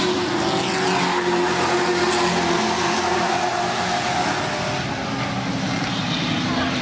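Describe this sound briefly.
A pack of late model stock cars racing around an oval. Their V8 engines run loudly and continuously, the pitch rising and falling in long sweeps as the cars lap the track.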